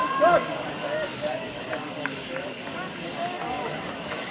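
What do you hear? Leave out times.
Soccer players shouting to each other across the field.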